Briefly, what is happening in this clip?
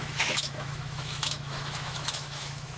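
Toyota Tacoma's V6 engine running steadily at low revs as the truck crawls over rock, with a handful of short crunches and scrapes from the tyres on rock and gravel.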